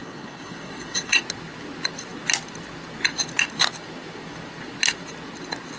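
Tip of a small pair of pliers clicking against a tiny plastic wire connector and its socket on a gimbal motor housing: about ten short, light, irregular clicks.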